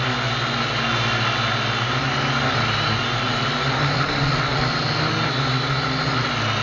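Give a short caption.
Syma X1 quadcopter's small electric motors and propellers whirring steadily, heard from a camera on the craft, the pitch shifting slightly as it flies.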